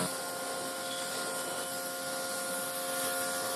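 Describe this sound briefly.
Paint spray gun in use on motorcycle parts.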